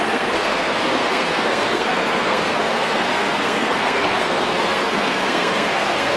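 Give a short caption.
Small rocky mountain creek running over stones, a steady rush of water.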